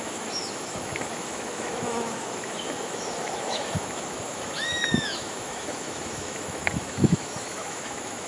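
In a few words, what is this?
insects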